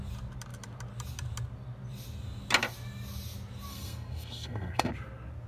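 Hand tools handled on a workbench: a screwdriver set down and pliers picked up, with small clicks and two sharp knocks, the first about two and a half seconds in and the second about two seconds later, over a steady low hum.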